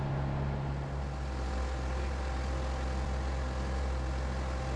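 Engine of a motorized outrigger fishing boat running steadily while under way, a constant low drone with a slight shift in its note about one and a half seconds in.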